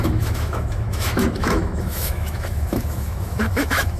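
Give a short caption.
Scattered knocks and clicks as a rod and wiring are handled against a car's bare metal floor pan.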